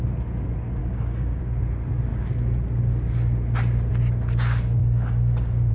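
Steady low electrical-sounding hum of workshop background, with two short hissing rustles about three and a half and four and a half seconds in.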